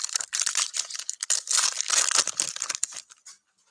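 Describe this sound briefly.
Panini NBA Hoops foil trading-card packs being torn open, the wrappers crinkling in the hands. The sound comes in bursts with short silent pauses: a brief rip, a longer stretch of tearing and crinkling.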